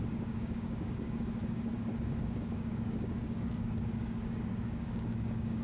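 A car driving along a highway, heard from inside the cabin: a steady low drone of engine and road noise with a constant hum.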